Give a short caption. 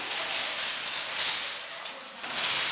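Continuous rapid clatter of airsoft guns firing, with BBs pattering like rain on plywood barricades, and players' voices mixed in.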